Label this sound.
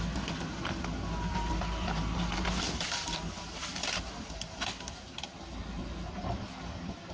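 backhoe loader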